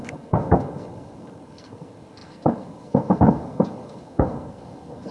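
Distant aerial firework shells bursting in a series of sharp booms, some in quick clusters, each trailing off in an echo; the loudest comes a little past the middle.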